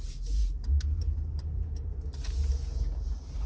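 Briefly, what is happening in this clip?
Car engine and road rumble heard from inside the cabin while driving.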